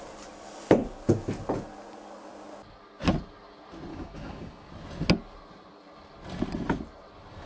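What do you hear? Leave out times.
A series of irregular knocks and thumps, some in quick clusters of several hits.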